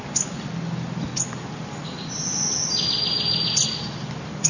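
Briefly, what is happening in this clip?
Birdsong.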